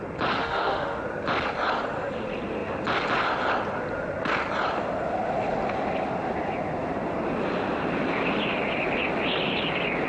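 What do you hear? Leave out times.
Rifle shots fired at will, about two dozen single reports and quick clusters at irregular intervals, over a continuous background din that swells and fades.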